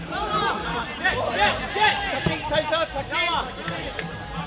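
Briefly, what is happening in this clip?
Voices calling out across a football pitch during play, unclear and at a distance.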